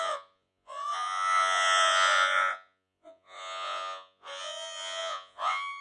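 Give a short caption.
Moluccan cockatoo screaming over and over.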